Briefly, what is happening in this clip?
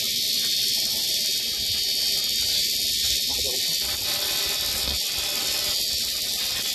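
TIG welding arc hissing steadily as a fitting is welded onto an aluminium coolant housing.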